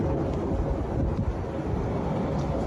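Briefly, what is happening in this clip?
Jet airliner flying overhead, its engine noise a low rumble growing steadily louder as it approaches, with a faint steady hum in it.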